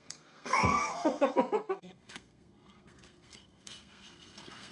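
A burst of laughter: a loud cry that breaks into a quick run of short ha-ha pulses, dying away about two seconds in, followed by a few faint clicks.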